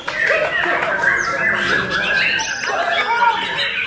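White-rumped shama (murai batu) singing a fast run of varied whistles and chirps, tangled with the songs of other caged songbirds and a crowd's chatter.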